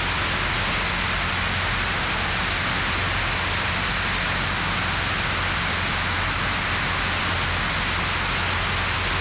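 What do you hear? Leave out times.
Cessna 140A's engine and propeller droning steadily in flight, a constant low hum under loud, even wind and airframe hiss.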